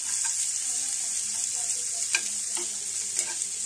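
Minced garlic sizzling in melted butter as it is lightly browned, with a metal spoon stirring it around the pan. The sizzle is a steady hiss, broken by a couple of sharper clicks.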